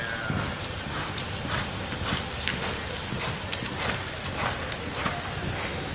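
A ridden horse's hoofbeats on the dirt footing of an arena: a series of short, unevenly spaced thuds and clicks as it moves through a reining pattern.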